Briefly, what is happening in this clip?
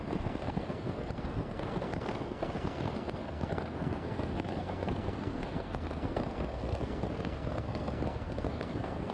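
Fireworks going off in a dense barrage: many bangs and crackles overlapping without a break.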